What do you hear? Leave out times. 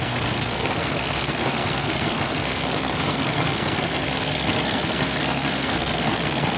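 Rolls-Royce Merlin 27-litre V12 aero engine running with its propeller turning, exhausting through short open stub pipes. It runs steadily.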